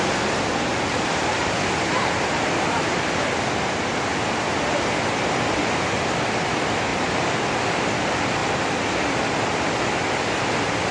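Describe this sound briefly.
Steady, loud rushing of a muddy flash-flood torrent in full spate, a dense unbroken wash of water noise.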